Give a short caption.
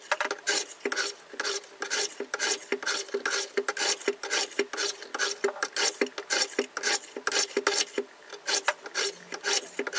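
Diamond sharpening plates of a KMFS Rival sharpener rasping along a steel knife edge from both sides at once.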